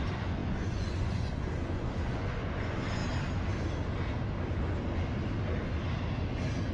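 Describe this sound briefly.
Double-stack container well cars of a freight train rolling past: a steady loud rumble of steel wheels on the rails.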